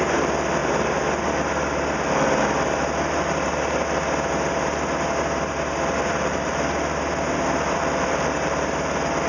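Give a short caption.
Bayliner 175 speedboat's sterndrive engine running under way at cruising speed over the steady rush of churning water and wake.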